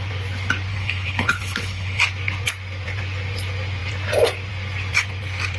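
Close-up eating sounds of a person chewing roasted bone marrow: soft wet mouth sounds and smacks, with a few small clicks as a spoon works at a marrow bone, over a steady low hum.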